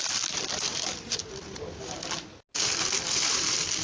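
Plastic and paper packaging rustling and crinkling as it is handled and unwrapped, loudest in the first second and fainter after. It cuts out completely for a moment about two and a half seconds in, then the rustling picks up again.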